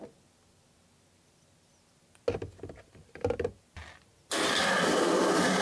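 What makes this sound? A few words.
UTV engine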